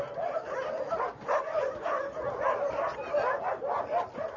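Many shelter dogs barking together in an excited greeting, the calls overlapping without a break.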